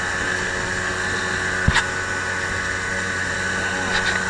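Small fishing boat running across the water, its motor giving a steady hum, with one sharp knock about two seconds in and a lighter one near the end.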